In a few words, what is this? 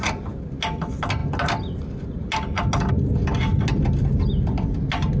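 ratchet spanner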